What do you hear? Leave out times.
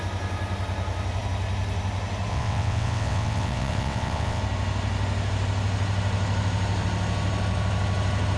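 GBRF Class 66 diesel locomotive (turbocharged two-stroke V12) working hard as it pulls a heavy engineering train away.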